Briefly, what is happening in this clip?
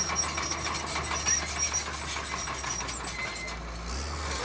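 Crawler bulldozer's diesel engine running steadily under work, with continuous metallic clatter.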